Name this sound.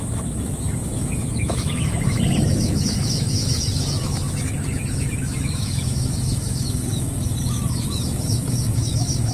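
birds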